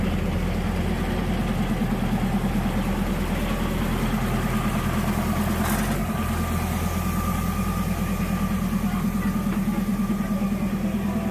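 Underfloor diesel engine of a 1985 NKF diesel multiple unit running, heard from right beside the car as a loud, steady low hum. There is a sharp click about halfway through, and after it a thin steady higher tone.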